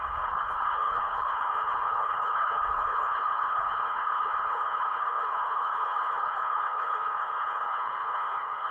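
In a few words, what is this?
model train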